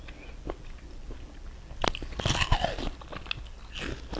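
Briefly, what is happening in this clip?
Close-up mukbang eating sounds.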